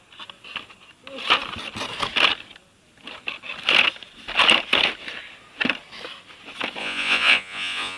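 Carded Hot Wheels cars being flipped through in a cardboard box: plastic blister packs and card backings rustling and clacking against each other in irregular bursts.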